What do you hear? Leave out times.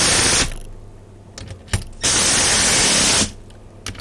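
Cordless impact driver with a socket running in six loud bursts.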